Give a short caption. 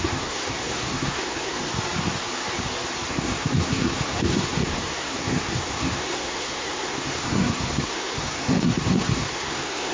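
Soft, irregular rustling and light bumps of hands and yarn handled close to the microphone as a strand of black yarn is wrapped tightly around a braided yarn tie, over a steady faint hiss.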